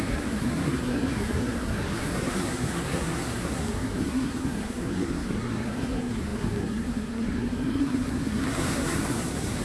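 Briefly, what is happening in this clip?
Wind ambience.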